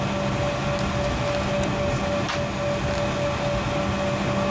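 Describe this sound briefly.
Steady jet engine hum heard inside an airliner's cabin while it taxis.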